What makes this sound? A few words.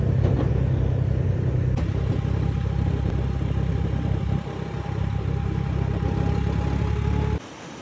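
tractor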